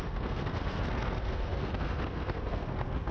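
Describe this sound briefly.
Wind buffeting an outside-mounted microphone on a moving VW Beetle, mixed with road and tyre noise. It starts and stops abruptly.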